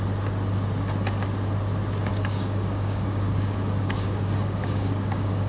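Scattered light clicks and taps from a keyboard and a pen-tablet stylus being worked, over a steady low hum.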